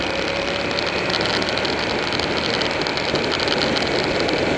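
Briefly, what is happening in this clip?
Steady wind rush and engine noise of a motorcycle being ridden at speed, the Buell 1125R's V-twin droning underneath, its pitch drifting slightly up and down through the curves.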